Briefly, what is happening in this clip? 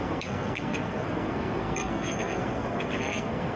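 Steady outdoor background noise with about nine light, sharp clinks scattered through it.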